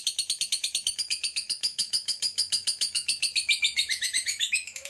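Fischer's lovebird giving a long 'ngekek': an unbroken, rapid, high chattering trill of about a dozen sharp notes a second, dropping a little in pitch near the end. This long, continuous trill is the call that lovebird keepers prize and play to draw other birds into singing.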